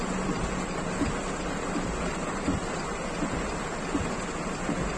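Heavy rain falling on a car's roof and windshield, heard from inside the car: a steady hiss dotted with many small drop hits, over the low rumble of the car on the wet road.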